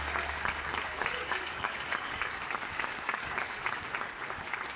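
Audience applauding, a dense patter of many hands clapping. A thin high steady tone sounds over it for about two seconds, starting about a second in.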